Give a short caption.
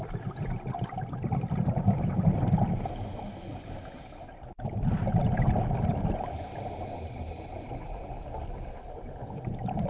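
Scuba diver breathing through a regulator underwater.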